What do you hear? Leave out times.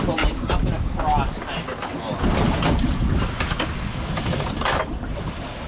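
Wind buffeting the microphone over water, with repeated sharp knocks and thuds on a fiberglass boat's deck and transom. Indistinct voices come and go.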